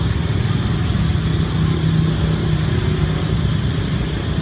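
An engine running steadily with a low drone.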